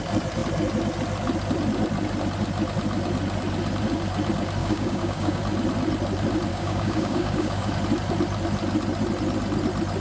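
Evinrude E-TEC G2 200 HP two-stroke V6 outboard idling steadily, its lower unit in a tub of water and Rydlyme Marine descaler, running to pump the descaler through its cooling passages.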